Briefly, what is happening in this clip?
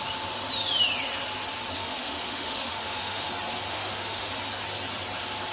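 CNC router with a carousel automatic tool changer running while it carves a pattern into a wooden board: steady machine noise from the spindle and gantry drives.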